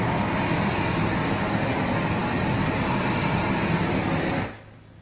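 Flamethrower torch burning with a steady rushing roar, then shut off about four and a half seconds in.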